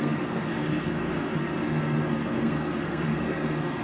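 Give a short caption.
Steady low hum with an even hiss, like room machinery running in the background.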